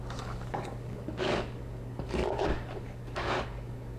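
Soft kitchen handling sounds: a light tick and a few brief scrapes and rustles as pizza and plate are handled on the counter, over a steady low hum.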